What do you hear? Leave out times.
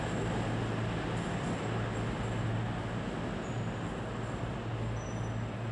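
CrossCountry Voyager diesel-electric multiple unit at the platform, its underfloor diesel engines running with a steady low hum under a wash of train noise that slowly gets quieter as the train comes to a stand.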